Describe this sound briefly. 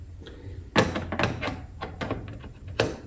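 Light clicks and knocks of a Phillips screwdriver and hands on the plastic underside of an Epson flatbed scanner as a screw is undone, about half a dozen, irregularly spaced.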